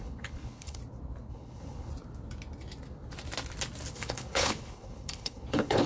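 Hands handling a small plastic-packaged replacement part: scattered light clicks and taps, one sharp click about two-thirds of the way in, then a short burst of plastic bag crinkling near the end.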